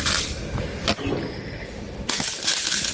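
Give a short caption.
Stick (arc) welding: the electrode's arc crackling and sizzling.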